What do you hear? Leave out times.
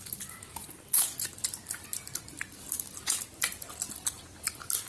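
A person chewing mouthfuls of katla fish head curry and rice eaten by hand: irregular sharp lip smacks and mouth clicks, a few louder than the rest.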